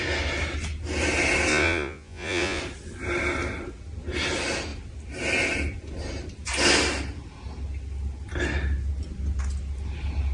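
A man breathing heavily, with a string of forceful breaths in and out about once a second that thin out near the end, the effortful breathing of a bodybuilder holding flexing poses. A faint low hum runs underneath.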